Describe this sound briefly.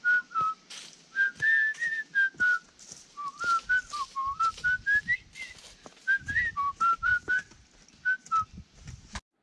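A person whistling a tune: short notes rising and falling in phrases, with scattered clicks underneath.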